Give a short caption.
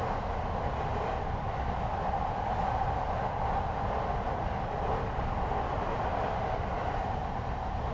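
Steady running noise of E129-series electric multiple-unit motor car KuMoHa E128-114 under way, heard aboard: wheels rolling on the rails with the car's rumble.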